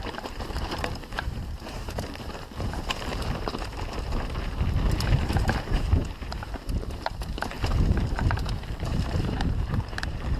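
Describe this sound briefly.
Canyon Strive full-suspension mountain bike descending a rocky trail: tyres crunching over stones and dirt with frequent clicks and knocks from the bike rattling over the rough ground, over a steady low rumble of wind on the microphone.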